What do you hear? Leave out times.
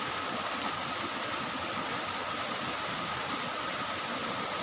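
Steady rush of river water pouring over a small stone weir into a pool, even and unbroken, with a faint steady tone running above it.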